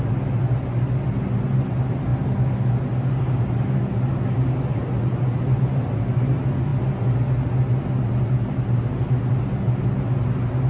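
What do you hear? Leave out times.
New York City subway train running: a steady, loud rumble with a constant low hum.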